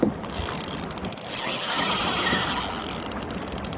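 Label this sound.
fishing reel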